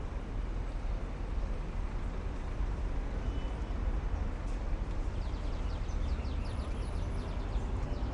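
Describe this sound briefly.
City street ambience with a steady traffic rumble.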